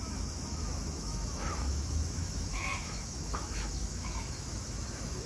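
Outdoor ambience: a steady low rumble with a few short, high chirping calls scattered through the second half.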